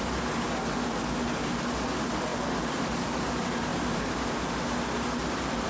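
Steady rush of air in a powder coating booth, from the booth's extraction airflow and the electrostatic powder gun spraying, with a faint low hum under it.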